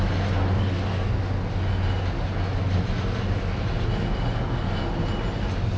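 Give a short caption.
Steady low rumble and hum inside a moving gondola cabin riding its cable.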